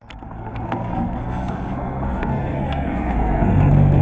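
Road traffic: a motor vehicle's engine running close by with a steady low hum, growing louder near the end, with a few faint clicks.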